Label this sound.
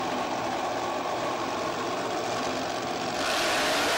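race car engine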